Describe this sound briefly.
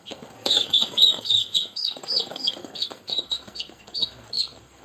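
One-week-old Kuntara 4 chicks peeping softly and continually. A chick caught in the hand gives loud, rapid peeps in two bouts, the distress calling of a handled chick, with rustling and fluttering as it is caught.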